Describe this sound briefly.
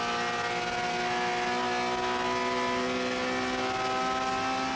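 Honda Civic EG6 SiR-II's stock N1-spec 1.6-litre DOHC VTEC four-cylinder heard from inside the race car's cabin, held at full throttle with the pitch climbing slowly for long stretches.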